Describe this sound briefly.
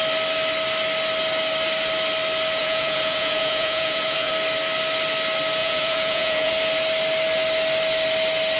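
HDPE extrusion blow-moulding machine running.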